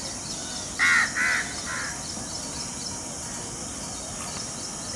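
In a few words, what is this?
bird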